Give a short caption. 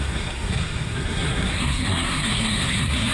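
Strong wind buffeting the microphone over the rush of waves breaking against a sailboat's bow in rough seas, the noise swelling and easing in surges as the hull meets each wave.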